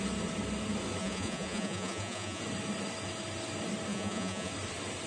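Metal lathe running steadily with a crankshaft turning in it: a constant motor hum under a thin steady whine and an even rushing noise.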